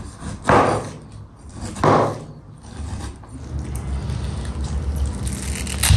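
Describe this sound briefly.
A large kitchen knife slicing the rind off a whole pineapple: the blade rasps and saws through the tough skin.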